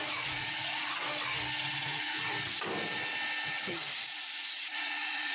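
Multi-function CNC panel drilling machine running, its spindles and dust extraction drilling holes into a melamine-faced particleboard panel, with a steady hum and a couple of sharp knocks. The machine noise dies down near the end.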